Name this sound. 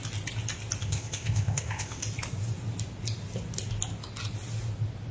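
bottle cap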